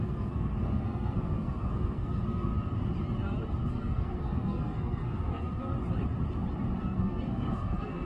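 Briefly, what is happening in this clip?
An SUV driving slowly through deep floodwater, its engine and the water it pushes heard as a steady rumble.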